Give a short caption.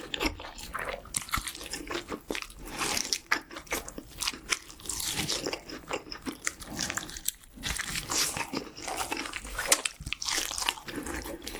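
Close-miked chewing and biting: a person gnawing meat off a grilled rib bone, with a dense run of wet, crackly mouth clicks and crunches.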